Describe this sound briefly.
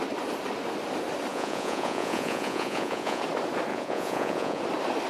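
BNSF mixed freight train's cars rolling steadily past, a continuous rattle of steel wheels on rail with a close, rapid clicking of wheels over the track.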